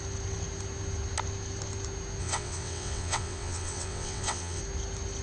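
Four sharp computer mouse clicks, roughly a second apart, over a steady low hum.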